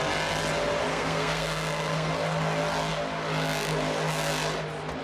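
Monster truck's supercharged V8 engine running loud at steady high revs as the truck drives across the dirt floor, easing off about four and a half seconds in.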